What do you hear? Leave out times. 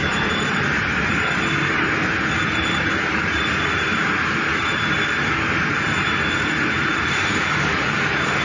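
Frozen-meat processing line with a spiral-groove boiling cooker running: a steady, even machine noise, with a faint high whine that comes and goes.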